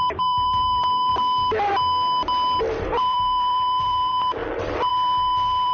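Censor bleep: a steady beep tone covering a NASCAR driver's swearing on team radio. It is broken several times by short snatches of his shouting voice.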